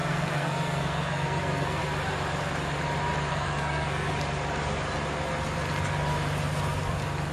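2001 Ford Ranger's 4.0-litre V6 gas engine running at a steady, even hum, with no revving, as the pickup drives slowly across grass.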